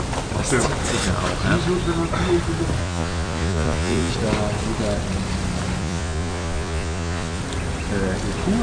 Kiedrich, Deutschland - Gespräch am Parkplatz
Parkplatz Bitter-Eiche
Germany, 20 January 2019, ~16:00